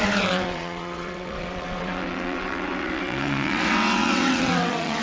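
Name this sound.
race car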